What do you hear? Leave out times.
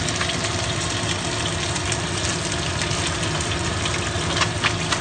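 Metal tongs clicking and tapping against a wok now and then over a steady low hum.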